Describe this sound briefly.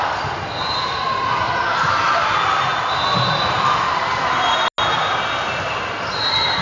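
Gym ambience in a large echoing hall: many people talking at once, with balls bouncing on the hardwood floor and short high squeaks coming and going.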